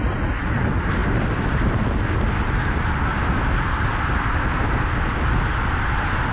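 Wind rushing over the microphone of a handlebar camera on a racing bicycle at about 35–40 mph, a loud, steady rush with deep low buffeting.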